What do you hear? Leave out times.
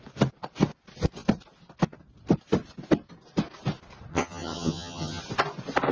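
Handling of cardboard delivery boxes and packaging: a run of irregular knocks and thuds.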